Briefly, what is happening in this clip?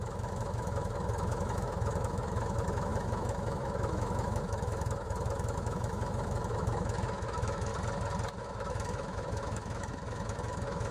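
Piper J-3 Cub's engine running steadily at low power as the plane taxis slowly on the ramp.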